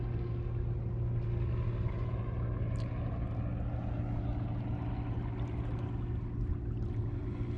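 A boat engine running at a steady speed: a low, even hum.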